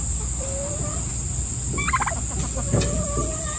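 Domestic turkeys calling softly: a short thin note about half a second in, a brief call of a few stacked notes around two seconds in, and a longer drawn-out note near the end, over a faint low rumble.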